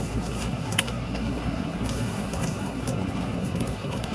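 Plastic spoon scooping cheesecake from a small plastic cup, with a sharp click about a second in, then soft chewing, over a steady low hum.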